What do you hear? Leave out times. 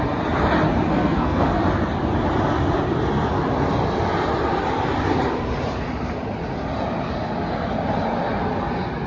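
Jet airliner on approach.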